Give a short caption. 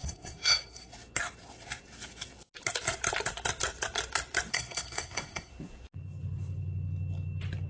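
A metal fork clinking and scraping against a glass bowl while mashing bananas, with scattered sharp taps.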